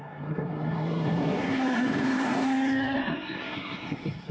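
A white kei van driving past: its engine note and tyre noise build to a peak about two to three seconds in, then fade as it moves away, with a few light ticks near the end.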